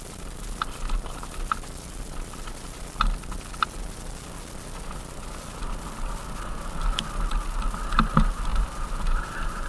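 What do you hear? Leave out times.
Mountain bike riding downhill over a loose, stony dirt track: wind rumbling on the microphone and tyres crunching over gravel, with scattered sharp clicks and rattles from the bike and stones.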